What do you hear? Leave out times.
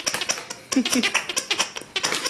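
Giggle Buddy plush moose toy being shaken hard, its built-in sound box giggling over a rapid clattering rattle.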